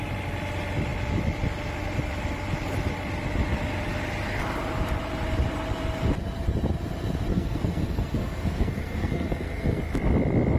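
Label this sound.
vehicle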